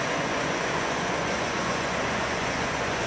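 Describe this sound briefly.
Foton TM light box truck's engine running steadily.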